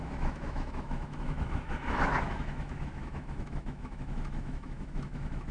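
Steady low rumble of a car's engine and road noise heard inside the cabin, with a brief faint sound about two seconds in.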